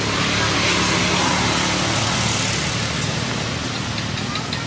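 A motor vehicle's engine running steadily, a low hum that is louder in the first half. Near the end comes a quick run of high chirps, about four or five a second.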